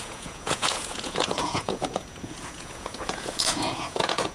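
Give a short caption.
A wire fox terrier tearing and crumpling the wrapping paper off a gift-wrapped crunchy chew bone with its teeth and paws: irregular rustling and ripping of paper.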